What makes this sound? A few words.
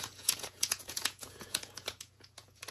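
packaging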